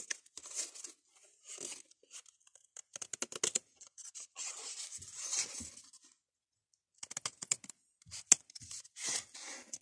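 Scissors cutting thin white card in irregular bursts of snips, with runs of quick crisp clicks and the card rustling as it is handled.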